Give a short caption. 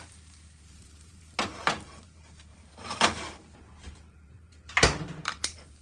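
Pancake frying in a nonstick pan on a gas stove: scattered knocks and scrapes of a plastic spatula against the pan.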